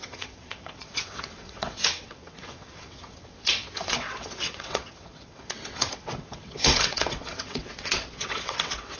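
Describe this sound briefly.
Irregular clicks and knocks of hard plastic toy parts being handled and worked apart: the plastic head frame and eye mechanism of a FurReal Friends Torch dragon, with a few sharper knocks among them.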